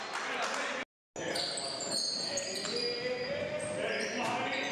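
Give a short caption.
Live sound of an indoor basketball game: the ball bouncing, sneakers squeaking on the hardwood and players' indistinct shouts, all echoing in the gym.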